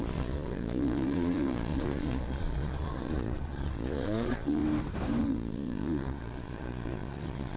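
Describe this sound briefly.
KTM dirt bike engine heard from on board, its note rising and falling again and again as the rider works the throttle through the turns and straights.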